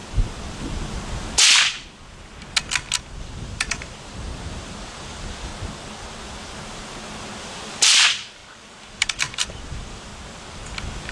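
Two .22 LR rifle shots from an Anschütz rifle firing CCI Stinger hypervelocity rounds, heard from near the target, about six and a half seconds apart. Each shot is followed about a second later by a few quick sharp clicks, over a low rumble of wind on the microphone.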